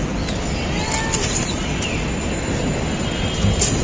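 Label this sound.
animal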